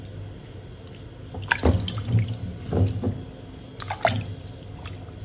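Water splashing and dripping in a stainless steel basin as wet peeled taro pieces are lifted and turned by hand, with a few short splashes between about one and a half and four and a half seconds in.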